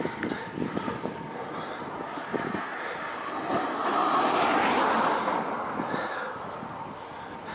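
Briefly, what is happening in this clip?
Wind and road noise on a camera carried on a moving road bike.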